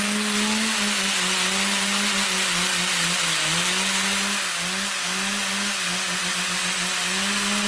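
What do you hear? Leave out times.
LEGO double-blade vacuum turbine spinning at high rpm: a steady, drone-like whir with a loud hiss of rushing air.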